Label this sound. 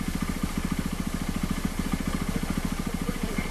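motorcycle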